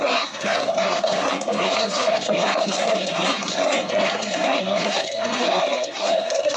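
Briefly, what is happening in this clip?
Custard slurry pouring into hot milk in a steel pan while a steel spoon stirs, sloshing the liquid and scraping and clicking against the pan in a steady run of small knocks.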